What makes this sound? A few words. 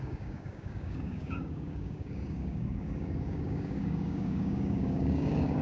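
car engine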